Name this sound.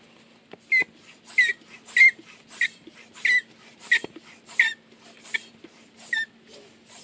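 bicycle pump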